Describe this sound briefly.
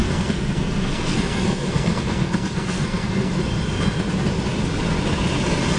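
Double-stack intermodal freight cars of a passing freight train rolling by, their steel wheels on the rails making a loud, steady rumble.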